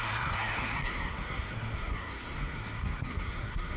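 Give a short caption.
UPPAbaby Vista stroller rolling along a concrete sidewalk: a low rumble from the wheels with small irregular knocks, carried through the frame to a camera mounted on it.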